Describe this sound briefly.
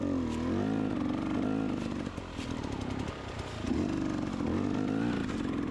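Dirt bike engine revving as the rider rides, its pitch rising and falling again and again with the throttle.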